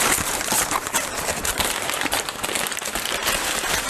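Brown kraft packing paper crinkling and rustling, with short crackles, as a paper-wrapped knife is unwrapped by hand.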